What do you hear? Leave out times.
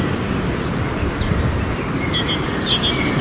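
Outdoor ambience: a small bird chirping in runs of short, quick high notes that come and go, over a steady low background rush.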